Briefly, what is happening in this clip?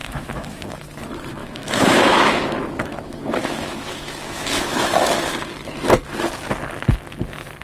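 A wet sponge soaked with soapy cleaning solution being squeezed by hand again and again.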